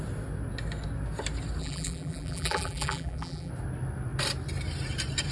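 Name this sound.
dipstick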